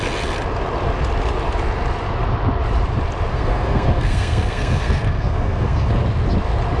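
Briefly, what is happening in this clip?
Steady wind rush on the microphone of a handlebar-mounted camera on a moving road bike, a constant low rumble mixed with road noise.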